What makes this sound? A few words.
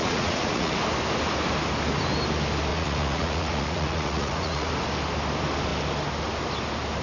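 surf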